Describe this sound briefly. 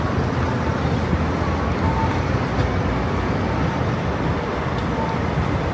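Steady busy city-street ambience, mostly a low rumble of traffic.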